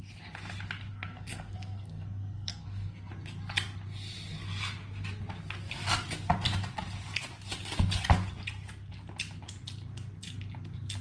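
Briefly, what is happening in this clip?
Close-up chewing of a big mouthful of food eaten by hand: many wet clicks and smacks from the mouth, over a steady low hum.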